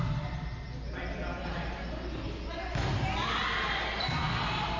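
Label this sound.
volleyball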